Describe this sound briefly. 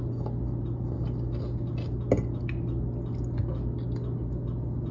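Metal fork clicking and scraping on a ceramic plate, with chewing, over a steady low hum.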